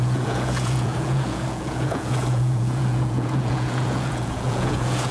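The motor of a single-engine boat running with a steady hum, under water rushing past the hull and wind buffeting the microphone.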